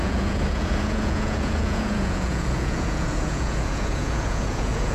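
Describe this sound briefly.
Steady road noise while cycling.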